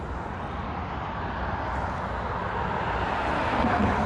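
Interstate highway traffic: a steady rush of tyre and engine noise from passing cars that slowly swells as vehicles come near. A brief thump sounds about four seconds in.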